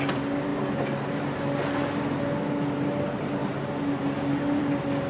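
Doosan DX255LC-5 tracked excavator, its six-cylinder DL06P diesel and hydraulics running steadily with a continuous droning tone as it swings and raises its boom. A faint clink about a quarter of a second in.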